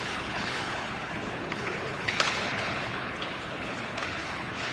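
Ice hockey play echoing in an indoor rink: a steady hiss of skates on ice and arena noise, broken by a few sharp clacks of sticks and puck, the loudest about two and a half seconds in.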